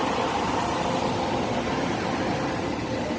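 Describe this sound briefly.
Electric multiple unit train departing with its GTO-VVVF traction inverter whining over the steady rumble of wheels on rail.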